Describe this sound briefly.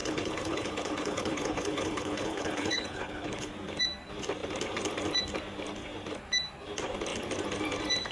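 Electric sewing machine stitching a seam in a strip of T-shirt fabric.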